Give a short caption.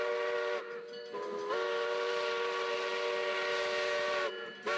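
Steam locomotive (Ventura County Railway No. 2) running, with rhythmic beats and a steam hiss.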